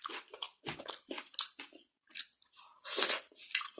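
A person chewing a mouthful of rice and curry, with wet mouth sounds in an irregular series of short bursts, a brief pause about halfway, and a louder cluster a little after three seconds in.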